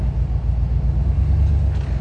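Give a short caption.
Jeep engine running steadily on the trail, a low drone with small rises and falls in level.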